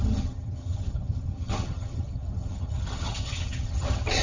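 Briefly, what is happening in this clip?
Small knocks and rustles as trash is gathered up.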